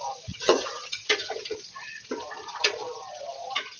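Metal spoon stirring potato and aubergine pieces in an aluminium pot, clanking sharply against the pot about four times, with frying in the pot beneath.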